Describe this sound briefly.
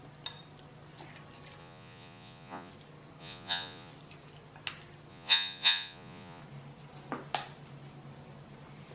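Wooden chopsticks tossing greens in a glass food container.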